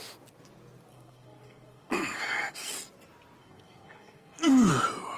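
A man grunting and breathing out hard with the strain of pull-up reps, in three efforts. The loudest, about four and a half seconds in, is a groan that falls steeply in pitch, followed by short puffs of breath.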